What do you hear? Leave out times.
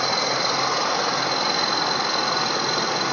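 Tractor engines running as a line of tractors drives past.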